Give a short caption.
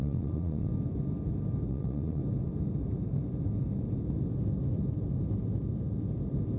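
Steady low rumble inside the cabin of an Embraer 190 climbing out after take-off: its twin GE CF34-10E turbofans at high thrust mixed with airflow noise, with a faint steady whine over it.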